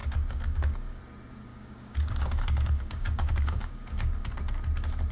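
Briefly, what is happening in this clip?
Typing on a computer keyboard.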